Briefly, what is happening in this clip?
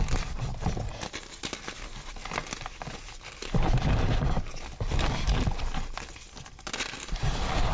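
Reformed gym chalk and cornstarch blocks being crushed and crumbled by hand in a plastic tub: dry, crunchy crumbling and gritty rustling of the powder and chunks.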